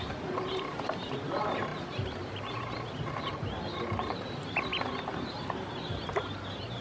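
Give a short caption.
A group of ducklings feeding and drinking in a plastic basin: scattered sharp taps of bills pecking feed off the plastic, with short high peeps.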